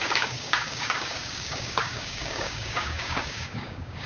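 Large sheet of plastic paint protection film being unrolled and laid over a car hood: faint rustling with scattered light crackles of the film.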